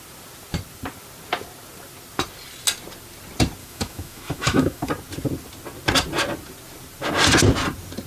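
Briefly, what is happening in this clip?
Workbench handling sounds.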